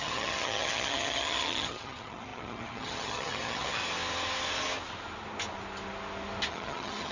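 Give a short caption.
Single-turbo Nissan RB26 straight-six of a Skyline R32 GT-R heard from inside the cabin, running on low boost. The revs sink off the throttle.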